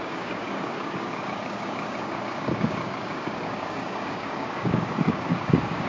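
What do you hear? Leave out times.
A fire engine running steadily at the scene, a constant mechanical hum.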